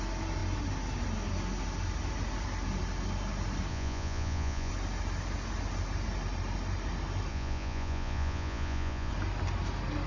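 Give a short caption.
Nova Bus LFS transit bus idling with a steady low engine hum.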